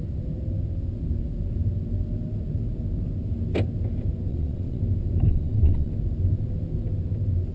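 Cabin sound of a 2013 Nissan Leaf electric car driving with the air conditioning off: quiet, with a low steady road rumble and a faint thin whine that rises slightly and then holds. A single sharp click sounds about three and a half seconds in, with two fainter ticks shortly after.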